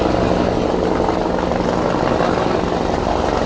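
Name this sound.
engine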